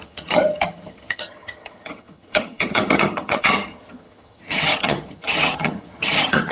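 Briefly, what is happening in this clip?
Hand ratchet wrench clicking in several bursts of quick strokes as the mounting bolts of a new rear shock absorber on a pickup are run in and tightened.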